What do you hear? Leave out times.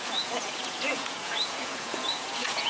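Small birds chirping repeatedly in short, high, rising calls.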